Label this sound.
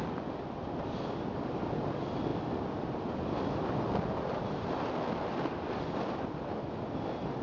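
wind noise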